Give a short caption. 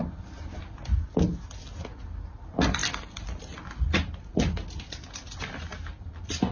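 High-heeled boots stamping and grinding on soft food and paper over a wooden floor: irregular squishing, crunching and paper crinkling, broken by sharp heel clacks on the boards.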